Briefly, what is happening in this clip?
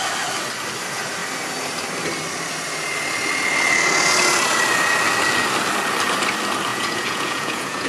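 A model railway train running on the track.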